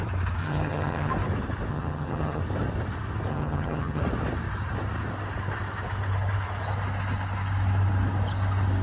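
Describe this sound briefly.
Komatsu crawler bulldozer's diesel engine working hard as it pushes soil and rocks.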